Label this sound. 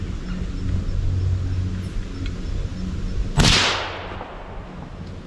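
rifle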